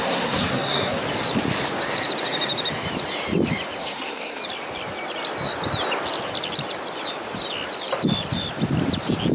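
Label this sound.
seabird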